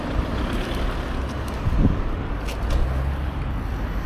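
Steady low rumble of wind on the action camera's microphone and tyre noise from a bicycle riding along a paved path, with city traffic, and a couple of brief louder bumps partway through.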